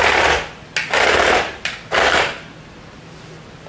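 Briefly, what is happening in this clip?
Small electric motors and plastic gears of a building-block tracked toy robot whirring in short stop-start bursts as it is driven by remote control.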